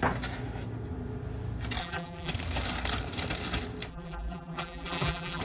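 Items being handled on a kitchen counter: a sharp knock just after the start, then a busy run of light clicks, taps and rustling, and another sharp knock near the end.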